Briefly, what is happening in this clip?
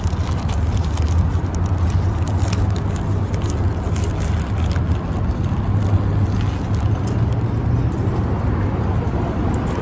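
Steady low rumble of road traffic.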